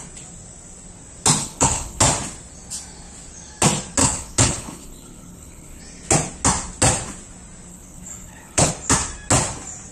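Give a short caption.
A volleyball smacked by hand and bouncing on a hard floor.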